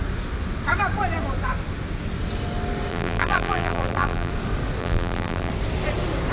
Guangzhou St., Wanhua Dist., Taipei City - Hawking fruit sound
Taipei City, Taiwan, 3 November 2012